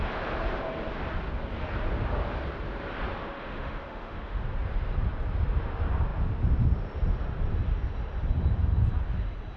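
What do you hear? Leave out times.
ANA Boeing 777's twin jet engines roaring as the airliner decelerates on the runway after landing.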